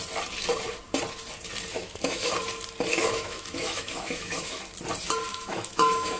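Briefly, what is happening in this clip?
A metal spoon stirring and scraping around an aluminium pot of peanuts, dried red chillies and curry leaves frying in oil, the pot ringing briefly at times, with oil sizzling.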